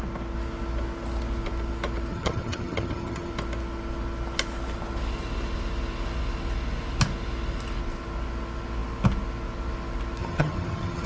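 Light clicks and taps of electrical wires and a hand tool being worked in a metal inlet box, with a few sharper clicks in the second half, over a steady low hum.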